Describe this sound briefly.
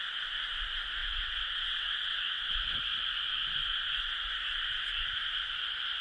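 A dense chorus of many frogs calling at once from rice paddies, their overlapping calls merging into a steady, unbroken high-pitched drone.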